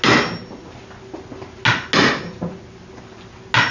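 Hammer blows driving a punch into a boot's bottom to make holes for wooden pegs: three pairs of quick double strikes, about two seconds apart.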